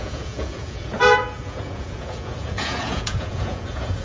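A single short vehicle-horn toot about a second in, over a steady low rumble.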